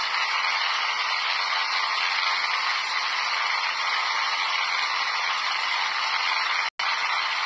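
Steady, even static-like hiss with no low rumble, cutting out for an instant about seven seconds in.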